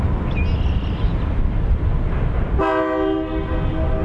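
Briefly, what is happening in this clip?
A steady low rumble.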